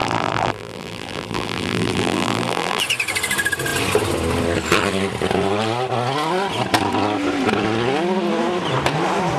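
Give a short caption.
Rally car engines revving hard up and down through a series of gear changes as the cars are driven through corners on a snowy stage.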